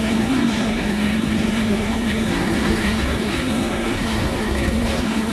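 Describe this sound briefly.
Steel coil slitting line running, with sheet steel being slit into narrow strips and fed through the rollers: a steady mechanical din with a low hum.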